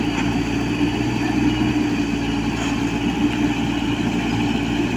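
Komatsu PC78US-8 mini excavator's diesel engine running with a steady, even drone.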